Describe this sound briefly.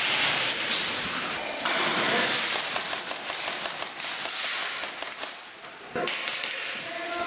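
Airsoft rifles firing: dense, rapid clicking and snapping shots.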